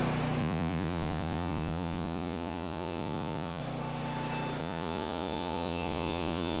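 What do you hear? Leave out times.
Woodland Mills band sawmill running with its engine steady under load as the blade saws through a dried white oak board.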